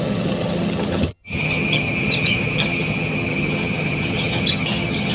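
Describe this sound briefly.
Ducklings peeping in short, high chirps over a steady background hum.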